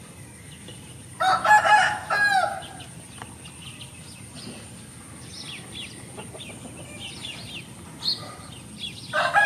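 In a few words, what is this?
rooster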